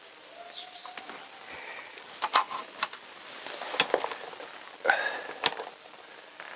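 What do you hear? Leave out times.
Birds chirping and calling in the background, with a few short, light knocks and rustles scattered through.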